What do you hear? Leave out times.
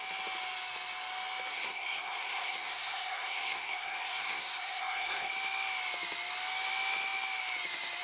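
Scattered pouring and handling sounds at a 5-gallon plastic bucket.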